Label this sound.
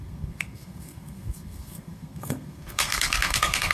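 camera shutter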